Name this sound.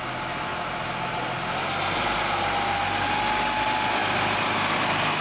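fire truck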